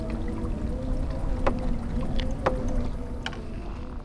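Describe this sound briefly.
A steady motor drone with low wind rumble and a few sharp clicks.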